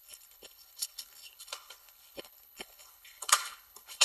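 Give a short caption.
Loose cave rocks clacking and scuffing underfoot and in hand as someone clambers over them. Three sharp knocks of stone on stone stand out.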